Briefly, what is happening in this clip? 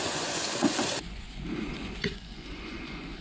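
Meat sizzling on a tripod-hung grill grate over a crackling wood fire, with sharp pops now and then.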